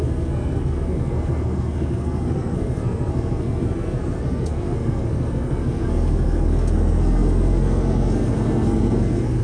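Semi-truck diesel engine running at low speed, heard inside the cab as a steady low rumble that grows louder about six seconds in.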